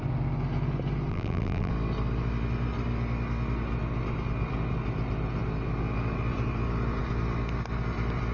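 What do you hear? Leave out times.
ATV engine running under way on a dirt trail, heard from the rider's seat.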